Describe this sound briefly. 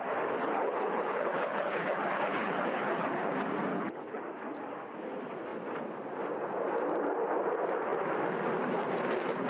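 Jet noise of a single F-16 fighter flying a low pass and pulling up: a loud, steady rushing noise.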